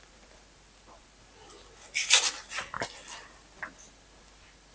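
Plastic sauce sachet crinkling briefly about two seconds in, then a light click and a few soft taps as a spoon scoops sauce from a small jar.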